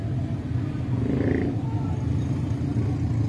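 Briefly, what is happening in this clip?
Steady low rumble with faint scattered voices.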